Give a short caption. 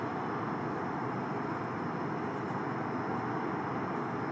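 Steady noise of an Antonov An-124's four Progress D-18T turbofan engines at takeoff power as the aircraft lifts off, heard from a distance, with a faint constant hum in it.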